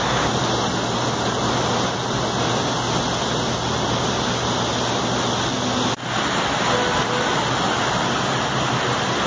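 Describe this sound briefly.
Heavy rain pouring down in a steady, dense hiss, briefly breaking off a few times.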